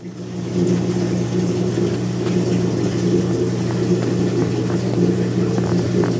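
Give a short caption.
Steady low hum of reef aquarium pumps with a faint hiss of circulating water.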